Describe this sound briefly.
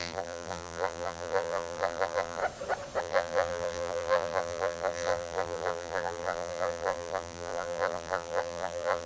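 Guinea pigs calling.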